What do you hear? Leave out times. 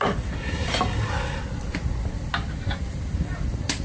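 A handful of sharp, irregular clicks and light taps.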